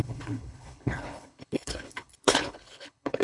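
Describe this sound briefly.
Small craft supplies being moved about and rummaged through on a desk: an irregular run of knocks, clicks and rustles from items such as plastic ink pad cases being shifted while a tool is searched for.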